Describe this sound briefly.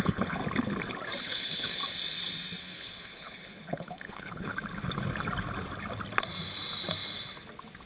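Scuba regulator breathing underwater.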